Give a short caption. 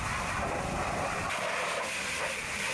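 High-pressure washer jet blasting mud off a truck's chassis and wheels: a steady hiss of spray with spattering as the stream hits metal and tyres.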